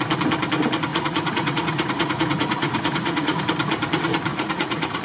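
Small twin-cylinder model steam engine running at a steady speed, with a rapid, even beat of exhaust puffs over a hiss of steam.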